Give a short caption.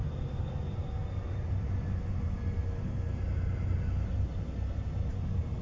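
Interior sound of a LiAZ 5292.22 city bus on the move: a steady low rumble of engine and road.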